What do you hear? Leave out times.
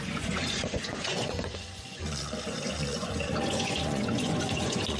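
Water running from a pull-down kitchen faucet and splashing onto a person's head and face held under the stream.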